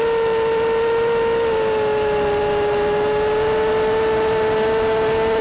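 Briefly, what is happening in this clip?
Racing drone's Dragonfly Hurricane 2207 2500 KV brushless motors spinning Kingkong 5040 three-blade props, picked up by the onboard camera as a steady high whine.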